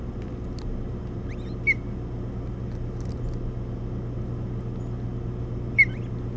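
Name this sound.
osprey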